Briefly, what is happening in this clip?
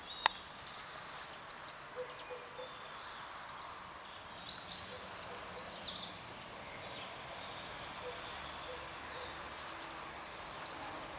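Small birds chirping in short scattered bursts over a steady outdoor background hiss, with a thin constant high-pitched tone underneath.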